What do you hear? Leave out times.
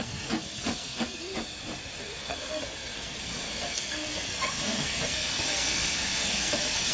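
Ex-British Army 0-6-0 saddle tank steam locomotive working under steam: a loud hiss of steam.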